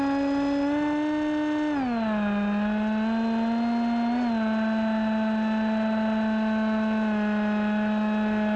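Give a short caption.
Wind rushing over the onboard camera of a remote-control plane gliding without a motor tone.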